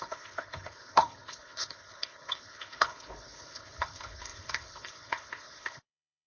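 Doughnut batter frying in hot oil in a pan: a steady sizzle with frequent irregular pops and crackles. It cuts off suddenly about five and a half seconds in.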